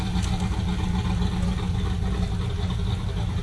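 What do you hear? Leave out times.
Car engines idling in a low, steady rumble.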